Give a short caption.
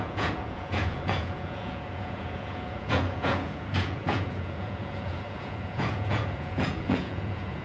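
Freight train of hopper wagons rolling through.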